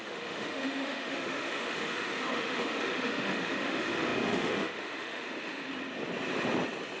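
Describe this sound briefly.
Electric-hauled passenger train passing close by: the coaches' wheels rumble and clack over the rail joints, with high ringing tones from the wheels on the rails.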